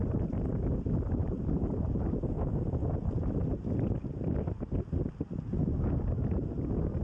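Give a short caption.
Wind buffeting an action camera's microphone on a bicycle ridden at about 26 mph: a loud, steady, fluttering rush that keeps on throughout.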